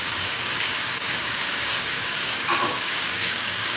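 A faint, steady hiss in a quiet kitchen, with one brief faint sound about three-quarters of the way through.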